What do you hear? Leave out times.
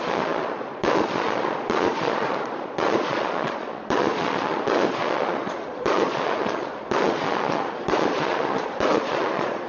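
Professional fireworks display.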